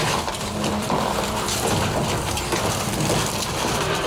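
A 40,000-pound excavator's bucket crushing a pile of wood framing and siding debris, with continuous crackling and snapping of breaking wood over the steady running of the machine's engine.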